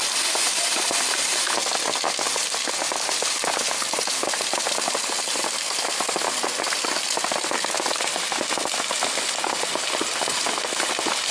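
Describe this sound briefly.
Thick steak sizzling on a ribbed Tent-Mark Designs cast-iron grill plate.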